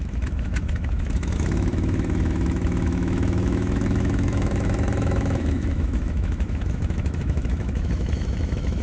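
Vintage Harley-Davidson V-twin motorcycles (Shovelheads and Panheads) idling together, a loud, steady low rumble. A steadier engine note sits over it from about one and a half to five and a half seconds in.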